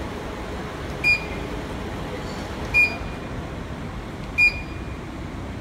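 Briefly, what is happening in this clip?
Electric ceiling-mounted clothes drying rack beeping as its remote-control buttons are pressed.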